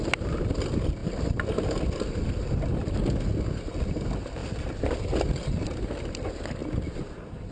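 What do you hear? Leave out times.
Wind buffeting the ride camera's microphone as a downhill mountain bike descends a rocky trail, a steady low rumble with many scattered clicks and knocks from the bike rattling over stones and roots.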